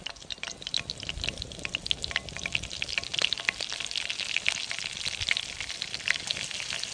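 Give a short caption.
Vegetables frying in hot oil in a wok, sizzling and crackling.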